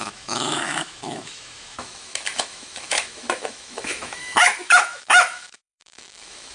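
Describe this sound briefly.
Small dog growling in play while tugging on a rope toy, a string of rasping growls with short breaks between them.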